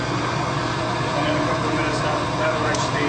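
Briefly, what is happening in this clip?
Steady rushing of a handheld gas torch flame playing on polyisocyanurate foam board, over a low, steady hum.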